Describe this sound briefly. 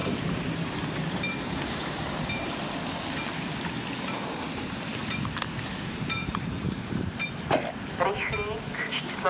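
Passenger train coaches rolling past close by, a steady rumble and rush of wheels on rails.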